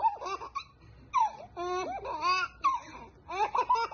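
Toddler laughing in repeated high-pitched bouts of giggles, about five bursts with short gaps between them.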